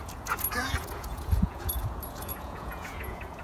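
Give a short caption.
A dog's short yips and whimpers, in scattered bursts.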